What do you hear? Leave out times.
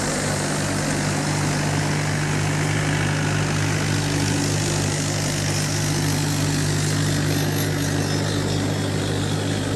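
Mahindra 475 tractor's diesel engine running steadily under load, driving a Kamdhenu threshing machine whose drum whirs as crop stalks are fed in.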